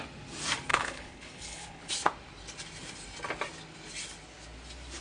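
Workbench handling: grooved wooden scabbard boards and metal tools are knocked together and set down on the bench, making a scattered series of sharp clacks and knocks.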